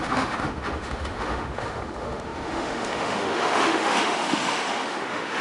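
Rushing noise of ice cross skates carving and scraping on an ice track, mixed with wind, swelling about four seconds in and again near the end.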